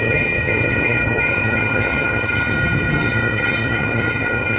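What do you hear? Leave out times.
Freight stack train's rumble fading as the train pulls away, under a steady high-pitched tone that holds throughout.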